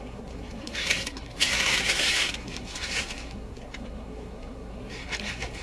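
A paper food wrapper rustling and crinkling in several short bursts, loudest about one and a half seconds in, over a steady low hum, while someone chews a breakfast muffin sandwich.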